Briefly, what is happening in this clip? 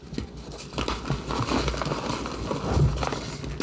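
Hands crushing glitter-covered blocks of gym chalk into loose chalk powder: irregular crumbling and crackling as the blocks break apart and the powder is squeezed, in uneven bursts with brief quieter pauses.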